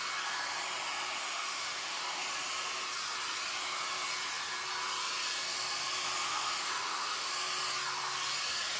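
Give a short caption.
Small Babyliss travel hair dryer running steadily, a continuous rush of air over a steady motor hum, blowing out wet acrylic paint.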